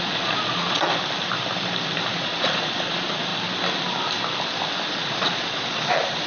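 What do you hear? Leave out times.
Urad dal fritters deep-frying in hot oil in a kadai, sizzling steadily with scattered small pops. A flat spatula turning them gives occasional clicks and scrapes against the pan.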